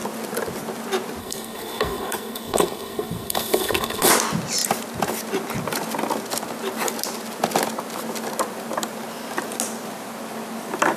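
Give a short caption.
Irregular clicks, taps and light knocks of small plastic StikBot figures being handled and set down on a plastic stage.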